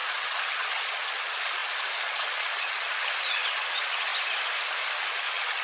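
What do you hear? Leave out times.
Forest ambience: the steady hiss of a gentle stream, with small birds chirping and calling throughout in short high notes and a few quick trills.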